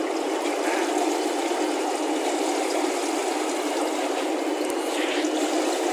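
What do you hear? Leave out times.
Water running steadily in a swimming pool, an even rushing hiss with no breaks.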